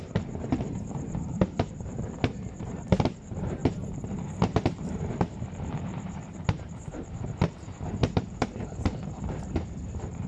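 Aerial fireworks display: shells bursting in a quick, irregular string of bangs, about two a second, over a steady low rumble.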